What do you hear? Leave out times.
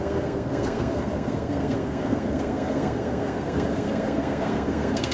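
Vintage SS A1 electric tram (built by ASEA in 1904, rebuilt 1926) running along its street track, heard from the driver's open front platform: a steady running hum over the rumble and rattle of wheels on rails.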